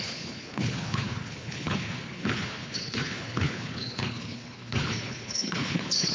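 Basketball dribbled on a gym floor, a steady series of bounces roughly every half-second to second, with short high sneaker squeaks on the floor as the player drives.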